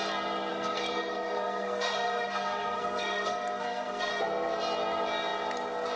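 Bells ringing: many tones overlapping and held, with fresh strikes every second or two over a steady low note.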